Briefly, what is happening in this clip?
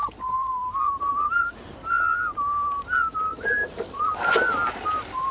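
A person whistling a wandering tune, one clear note after another, with a few short noisy bursts.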